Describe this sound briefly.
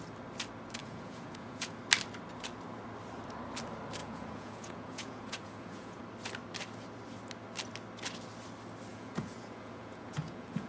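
A deck of tarot cards being shuffled by hand: scattered soft clicks and slaps of the cards.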